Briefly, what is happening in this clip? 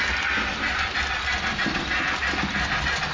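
Sound decoder in a model FS Gr.685 steam locomotive playing a regular rhythm of steam exhaust chuffs through its small speaker as the train runs, over a steady low hum.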